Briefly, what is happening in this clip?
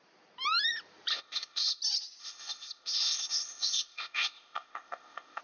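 Baby macaque crying in distress.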